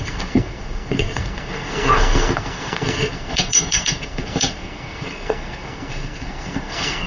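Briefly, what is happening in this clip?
A folding metal laptop stand being adjusted by hand.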